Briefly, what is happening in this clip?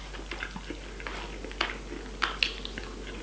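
A person chewing mouthfuls of rice with stir-fried chicken and vegetables close to the microphone: wet, irregular mouth sounds with many short, sharp clicks and smacks.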